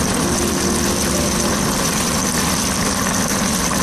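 Steady low mechanical rumble with an even hiss over it, the unchanging drone of a running machine in the kitchen.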